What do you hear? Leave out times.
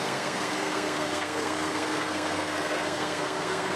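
Krone BiG X self-propelled forage harvester chopping whole-crop silage: a steady, heavy machine drone of the engine under load with the chopper and blower running. A thin high whine that wavers slightly runs through it.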